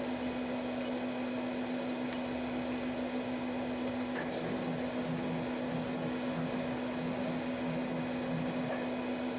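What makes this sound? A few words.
CNC machine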